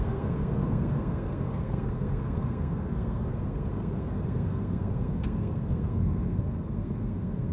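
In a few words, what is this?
car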